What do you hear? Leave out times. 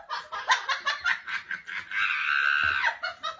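A person laughing hard in rapid bursts.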